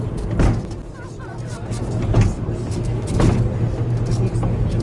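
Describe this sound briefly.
Historic cable-hauled funicular car running up its track, heard from on board.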